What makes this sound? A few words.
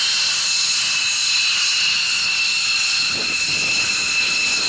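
jet engine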